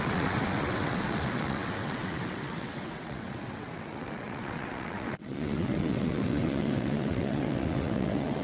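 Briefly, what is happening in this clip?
Rough sea surf breaking on a pebble beach: a continuous rushing noise.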